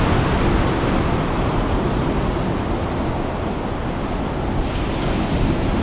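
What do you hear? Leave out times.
Ocean surf breaking and washing against shoreline rocks.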